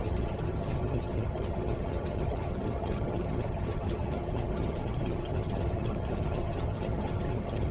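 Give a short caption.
Diesel engine of a crawler bulldozer idling steadily.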